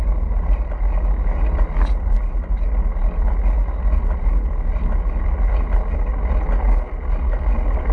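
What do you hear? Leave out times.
Wind buffeting the microphone of a handlebar-mounted camera on a road bike descending at speed: a steady low rumble.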